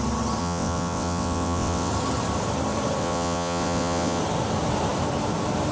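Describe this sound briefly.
KiHa 52 diesel railcar heard from on board as it pulls away.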